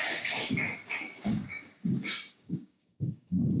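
Audience applause dying away over the first second or two, followed by a few scattered low thumps and bumps.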